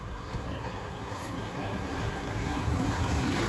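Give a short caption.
Street traffic: a road vehicle passing close by.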